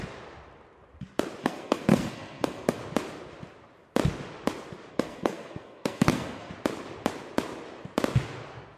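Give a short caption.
Aerial firework shells bursting.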